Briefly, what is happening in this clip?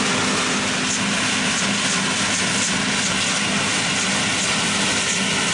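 John Deere S680i combine harvester, with its 13.5-litre six-cylinder twin-turbo engine, running steadily while harvesting rice.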